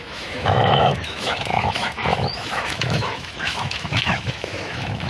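Dogs in a pack at play: one dog makes a loud vocal sound about half a second in, followed by shorter dog noises and scuffling.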